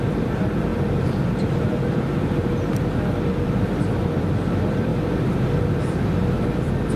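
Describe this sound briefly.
Steady in-flight cabin noise of an Airbus A320-232 airliner: an even rush of airflow and engine noise that does not change, with a faint steady hum.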